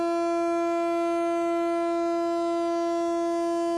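WAP-7 electric locomotive's horn sounding one long, steady, single-pitched blast, the warning given as the train prepares to depart.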